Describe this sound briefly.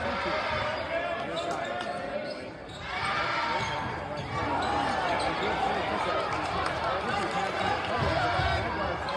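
Basketball game in a gymnasium: spectators' voices chattering throughout, with a basketball bouncing on the hardwood court.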